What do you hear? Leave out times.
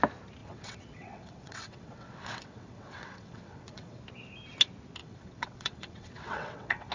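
Scattered metallic clicks and clinks of a socket ratchet being fitted to and turned on the engine oil drain plug as it is refitted after draining.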